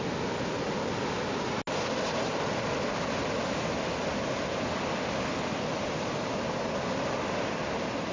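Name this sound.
ocean waves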